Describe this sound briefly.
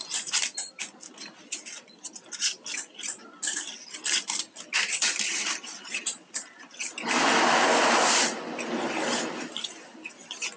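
Plastic basket-weaving wires being handled and worked into a knot: many small clicks and taps of the strands against each other.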